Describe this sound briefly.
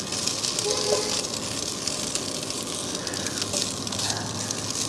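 Sausage links sizzling faintly in an uncovered electric skillet, a steady fine crackle.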